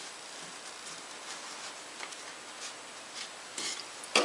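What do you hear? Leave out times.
Plywood drawer parts handled and fitted together on a wooden workbench.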